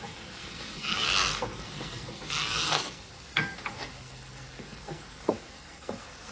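Hand-turned etching press worked by its spoked star wheel: gears and rollers creaking and grating in three drawn-out strokes about a second and a half apart, then a few sharp clicks and knocks.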